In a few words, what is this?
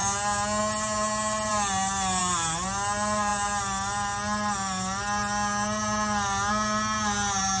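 engraving tool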